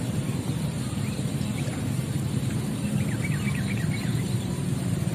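Steady low outdoor rumble, with a quick run of faint bird chirps about three seconds in.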